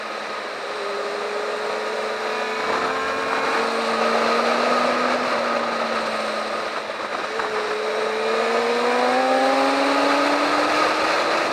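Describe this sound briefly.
Sport motorcycle engine heard onboard at track speed, its pitch falling and rising as the bike brakes and accelerates through corners.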